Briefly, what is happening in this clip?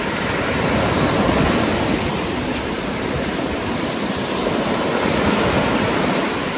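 Ocean surf breaking and washing up the beach, a steady rushing that swells and eases, with wind buffeting the microphone.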